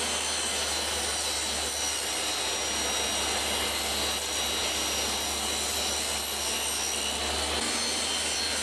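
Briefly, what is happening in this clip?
DeWalt DWE7492 table saw running and cutting a reclaimed pine board fed past the blade with a miter gauge: a steady motor and blade whine over the noise of the cut, shifting briefly a few times.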